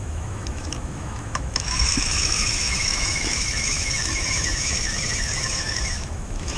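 Fixed-spool fishing reel being wound in, a faint steady whirr. A few light clicks come first, and the whirr starts about one and a half seconds in. It breaks off briefly near the end and then starts again.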